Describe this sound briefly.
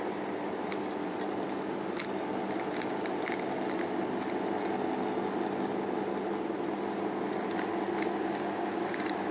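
Plastic 3x3 Rubik's cube being turned by hand: irregular clicks of the layers snapping round, some coming in quick runs. A steady background hum runs under them.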